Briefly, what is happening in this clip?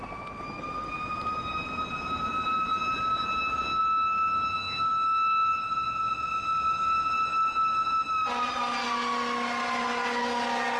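Fire truck sirens wailing, rising and falling, with the pitch dropping as an engine passes.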